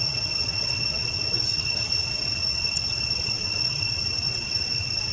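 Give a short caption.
Insects droning: one steady high-pitched tone that never breaks, over a low rumble.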